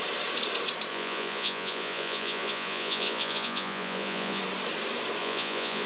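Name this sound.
clicks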